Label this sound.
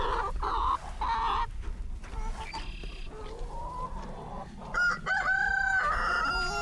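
chicken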